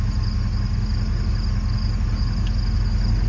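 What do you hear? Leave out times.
Insects chirring steadily in the grass over a low outdoor rumble.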